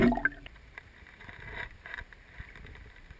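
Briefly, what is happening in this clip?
Water splashing and knocking close to a waterproof camera at the pond's edge.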